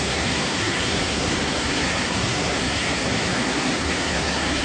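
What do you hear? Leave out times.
Waterfall in a mountain stream pouring steadily after rain, an even rush of water with no breaks.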